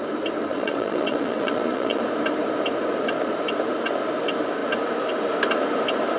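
Wuling Alvez turn-signal indicator ticking evenly, about two and a half ticks a second, over the steady hum of the car's cabin while driving slowly. One sharper click about five and a half seconds in.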